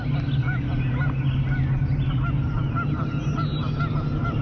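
A flock of geese honking: many short calls overlapping, several a second, over a steady low hum.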